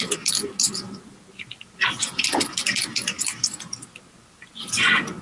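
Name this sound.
clicking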